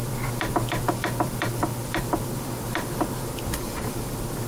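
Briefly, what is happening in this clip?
Bench power supply's controls clicking as its output is set to 3 volts.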